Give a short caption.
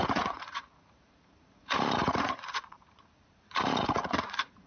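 Old two-stroke chainsaw being pull-started.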